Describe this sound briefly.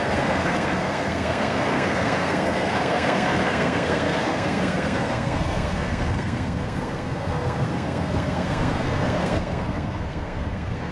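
Nilsagar Express passenger coaches running past close by on the track, a loud, steady rolling rush.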